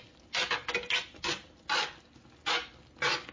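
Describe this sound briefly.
Metal spoon scraping and clinking against a roasting pan while stirring onion gravy around cube steaks, in short irregular strokes.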